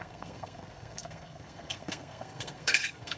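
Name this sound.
rooster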